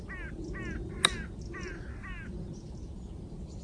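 A crow cawing about five times in quick succession, with a single sharp click about a third of the way in as an iron strikes a golf ball on a short chip swing.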